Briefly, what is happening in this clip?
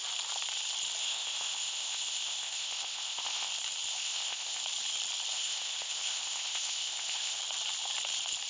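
Steady, loud crackling hiss that keeps on without a break, with most of its energy in the high register.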